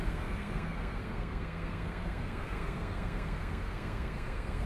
Zhongzheng Dist.Taipei - walking in the Street
Walking in the small streets, Traffic Sound, Binaural recordings, Zoom H4n+ Soundman OKM II